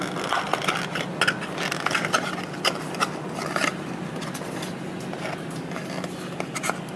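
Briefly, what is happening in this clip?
Stiff printed card pieces of a paper dollhouse being handled and slotted together by hand: scattered sharp clicks and snaps of card with light scraping and rubbing between them.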